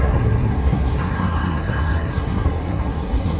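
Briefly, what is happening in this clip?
Outdoor city ambience: a steady low rumble of distant traffic.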